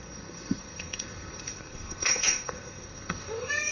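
Snow Bengal kitten giving one short meow near the end, its pitch rising then falling. A little before, two sharp knocks in quick succession are the loudest sounds.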